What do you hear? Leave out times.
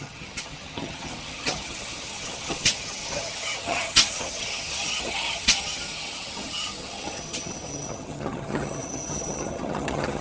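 Steam-hauled passenger coaches running past, their wheels clacking evenly over the rail joints and fading as the train pulls away.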